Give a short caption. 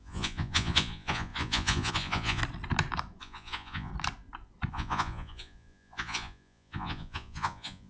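Typing on a computer keyboard.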